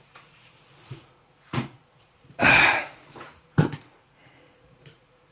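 Handling noises from objects being moved about on a table: a sharp knock about one and a half seconds in, a louder rustling slide of about half a second just after, and a dull thump about a second later.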